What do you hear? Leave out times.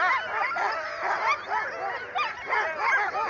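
A team of harnessed Alaskan huskies barking, yipping and whining all together in a constant, overlapping chorus, eager to run at a sled dog race start.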